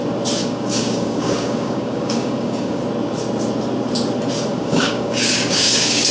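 A steady machine hum runs throughout. Over it come a few clatters and knocks and a brief rustling scrape a little past halfway as someone rummages for a tape measure, with another knock near the end.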